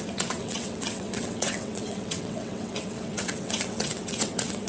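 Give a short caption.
A deck of tarot cards being shuffled by hand: an irregular run of small clicks and slaps as the cards are pushed through each other, over a steady low hum.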